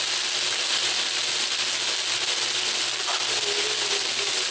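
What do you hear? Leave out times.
Cornstarch-coated beef sizzling steadily in a hot nonstick wok, turned now and then with a plastic spatula.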